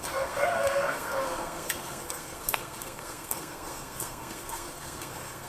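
A pitched call lasting about a second and a half, starting just after the beginning, followed by a few faint clicks and smacks of eating with the hand.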